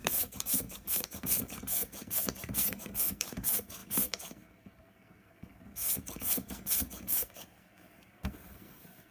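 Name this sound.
air pump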